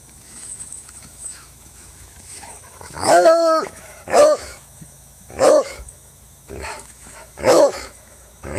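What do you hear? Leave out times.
Treeing Walker Coonhound barking and baying.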